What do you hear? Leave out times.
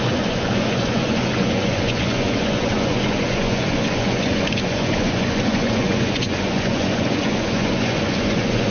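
Steady rush of surf and wind buffeting the microphone, with a few faint knocks of a machete blade prying rock oysters off a concrete pillar.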